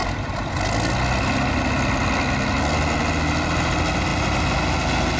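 John Deere farm tractor engine running, picking up revs about a second in and then holding a steady note.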